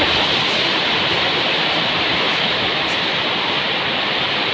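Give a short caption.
Very heavy rain, a steady rushing downpour.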